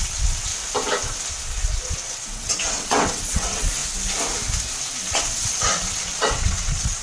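Soybean chunks frying in mustard oil in a metal kadai, sizzling steadily, while a spatula scrapes and knocks against the pan in short strokes about once a second as they are stirred.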